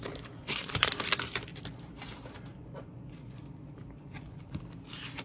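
Plastic card sleeves and tape crinkling and rustling as a stack of sleeved trading cards is handled. The sound comes in a few short bursts, the loudest about a second in.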